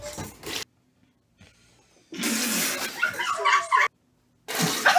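Spluttering laughter and water sprayed from the mouth as a held mouthful is spat out, in three rough bursts cut off by sudden short silences.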